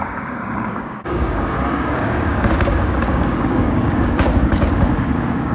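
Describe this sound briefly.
BMW 340i's B58 turbocharged 3.0-litre inline-six with a catless downpipe, heard from outside the car as it drives past under throttle several times. Each pull builds to a loud peak, and bursts of sharp exhaust crackles come as the throttle comes off.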